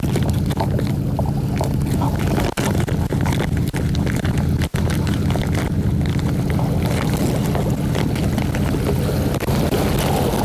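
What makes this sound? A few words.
boat engine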